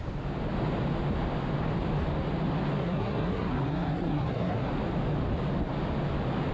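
Wind buffeting the microphone on the deck of a moving ferry, over the ship's steady low rumble and the wash of the sea; the wind grows a little stronger about half a second in.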